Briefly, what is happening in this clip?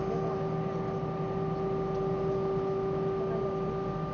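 Cabin noise of an Airbus A319 airliner on the ground with its jet engines running at a steady setting: an even hum with a few steady tones over it, not rising.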